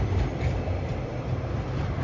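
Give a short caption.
Loaded log wagons of a freight train rolling past close by: a steady low rumble with the wheels clicking over the rail joints.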